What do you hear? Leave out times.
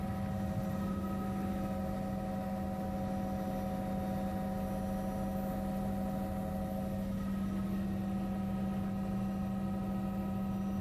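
Helicopter in flight heard from inside the cabin: a loud, steady drone with several unchanging whining tones over it.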